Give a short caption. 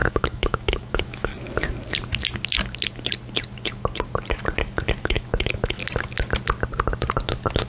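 Close-miked ASMR mouth sounds, rapid wet clicks and smacks, mixed with fingertips tapping on the keys of a backlit computer keyboard.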